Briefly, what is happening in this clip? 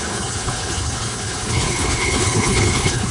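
KitchenAid stand mixer running with its whisk attachment, beating thick peanut butter frosting.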